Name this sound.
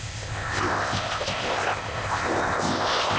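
waves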